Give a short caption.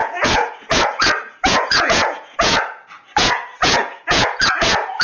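A Weimaraner barking on the command "speak".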